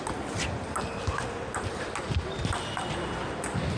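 Table tennis rally: the celluloid-type ball clicking sharply off rubber-faced rackets and the Tibhar Smash 28 table in a quick, irregular run of taps. A few dull low thumps come in among the clicks around the middle.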